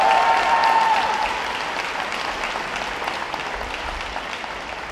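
Audience applauding, loudest at the start and slowly dying away. A long held voice sounds over the clapping for about the first second.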